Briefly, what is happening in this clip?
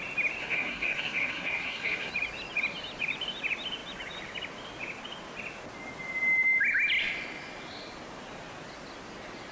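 Birdsong over a steady hiss of running water.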